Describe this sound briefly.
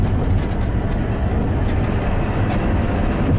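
Bus engine and road noise heard from inside the cabin while driving, a steady low drone.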